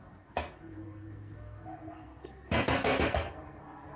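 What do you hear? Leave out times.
Quick clusters of sharp metallic clinks and knocks from a metal couscous pot being handled.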